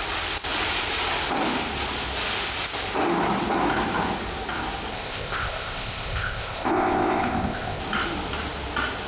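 Gantry-type precast concrete finishing machine running over fresh concrete, a steady noisy hiss and scrape over a low mechanical hum, with a few louder rough surges about 1.3, 3 and 7 seconds in.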